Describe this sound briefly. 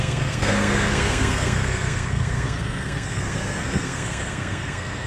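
Steady rumble of road traffic.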